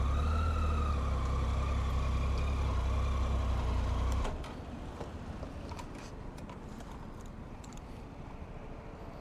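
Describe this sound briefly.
Triumph Tiger 800's three-cylinder engine running at low speed, its revs swelling up and down in short rises as the bike is ridden slowly and maneuvered.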